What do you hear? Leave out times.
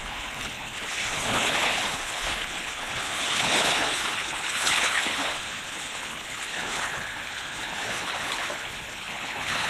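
Small waves washing gently on a pebbly sand shore, with wind on the microphone.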